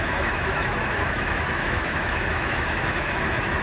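Diesel railcar idling steadily while stopped at the platform.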